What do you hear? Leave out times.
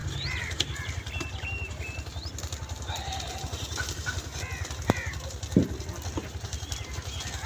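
Small birds chirping repeatedly over a low steady rumble.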